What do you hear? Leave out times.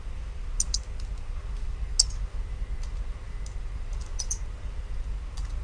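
Computer keyboard keys clicking in scattered, irregular strokes and short runs as code is typed, over a low steady hum.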